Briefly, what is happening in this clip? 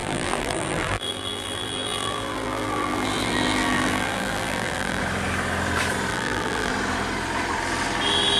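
Background voices and traffic-like street noise.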